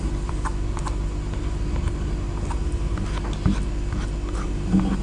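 Light, scattered clicks and scrapes of a wooden pestle working ground tomato chutney in a stone mortar, over a steady low hum. The sound breaks off to silence just before the end.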